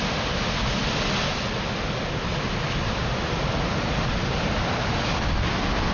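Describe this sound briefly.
Ocean waves surging and breaking against a rocky shoreline, with wind rumbling on the microphone.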